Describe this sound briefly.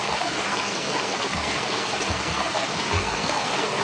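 Water trickling steadily into a garden pond.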